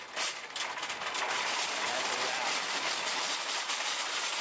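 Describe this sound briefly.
Metal shopping cart rattling as it rolls over pavement, a continuous clattering with many small clicks.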